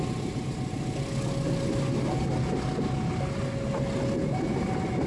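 Passenger carriages of a locomotive-hauled train rolling past close by: a steady rumble with sharp wheel knocks over the rail joints. A two-note warning tone alternates about once a second, typical of a level-crossing alarm.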